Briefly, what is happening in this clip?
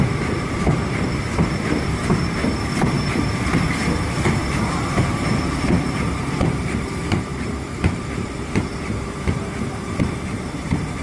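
Paper honeycomb core production machinery running.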